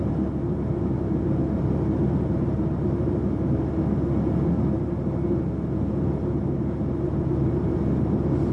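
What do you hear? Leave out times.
Mitsubishi Fuso PA-MK25FJ bus under way, heard from inside the cabin: a steady low engine drone.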